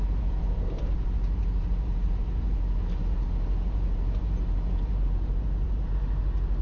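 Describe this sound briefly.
Semi truck's diesel engine and road noise droning steadily inside the cab at highway speed.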